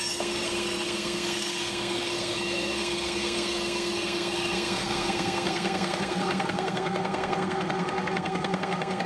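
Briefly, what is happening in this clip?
Workshop power tools running steadily.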